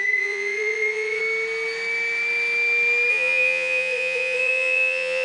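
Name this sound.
ducted fan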